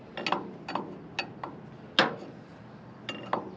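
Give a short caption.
Sharp metallic clicks and clinks at irregular intervals, about fifteen in all, from a wrench working an old drain cock loose on a 1927 White truck.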